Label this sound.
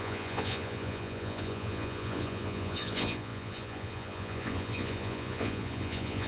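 metal ornaments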